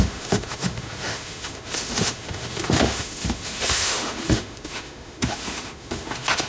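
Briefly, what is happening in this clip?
A cardboard shipping box being opened and unpacked by hand: rustling and tearing of cardboard and packing with scattered knocks and clunks as the parts are handled.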